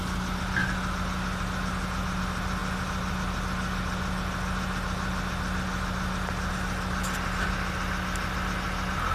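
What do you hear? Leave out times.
Crane engine and hydraulics running steadily as the crane lowers a portable office cabin into place.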